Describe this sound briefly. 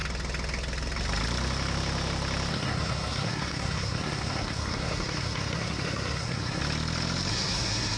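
A tractor engine running steadily, starting abruptly just after the opening.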